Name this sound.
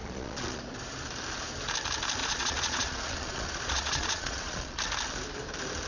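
camera shutter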